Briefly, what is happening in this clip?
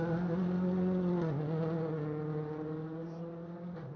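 Rally car engine coming closer and growing louder.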